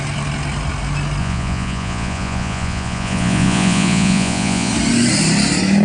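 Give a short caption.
A motor vehicle engine idling with a steady low note.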